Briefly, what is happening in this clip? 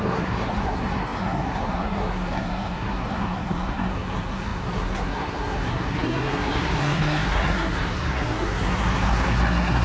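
Road traffic noise heard while cycling: cars and other motor vehicles running past.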